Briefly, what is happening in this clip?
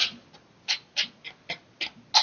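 Paintbrush tapped quickly against a thin rod to flick watercolour splatter onto paper.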